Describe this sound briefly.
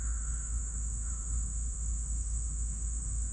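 Rural summer ambience: a steady high-pitched insect drone over a low rumble.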